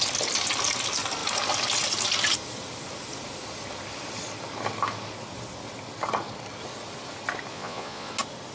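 Gatta frying in hot ghee in a steel kadhai: a dense crackling sizzle that cuts off suddenly about two seconds in. A few faint light knocks follow.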